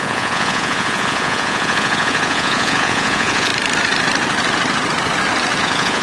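Small engine of an outrigger fishing boat running steadily, mixed with the rush of breaking surf.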